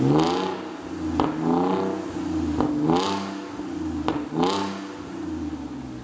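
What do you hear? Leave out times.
2017 Porsche Cayenne S E-Hybrid's supercharged V6 revved while standing, through a Fi Exhaust valvetronic exhaust: a few quick throttle blips.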